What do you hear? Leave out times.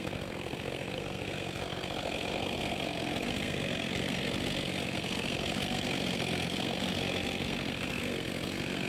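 Stihl MS 462 C-M two-stroke chainsaw running at steady high revs, cutting dead red gum.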